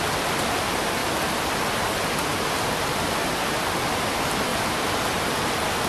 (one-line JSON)
{"title": "走讀桃米, 桃米里 - Thunderstorm", "date": "2016-07-13 17:38:00", "description": "Thunderstorm\nZoom H2n Spatial audio", "latitude": "23.94", "longitude": "120.93", "altitude": "463", "timezone": "Asia/Taipei"}